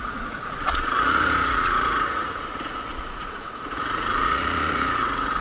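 Hero Xpulse 200's single-cylinder engine running at low speed on a rough gravel and dirt track, with the revs rising and easing off twice.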